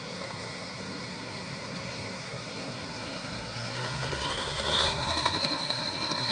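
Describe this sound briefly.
Turbocharged diesel engine of an International Harvester 1466 Turbo pulling tractor running with a high turbo whine.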